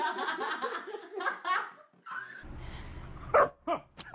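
A woman laughing in quick, rapid bursts for about two seconds. Then a low steady rumble follows, with two short, loud bursts near the end.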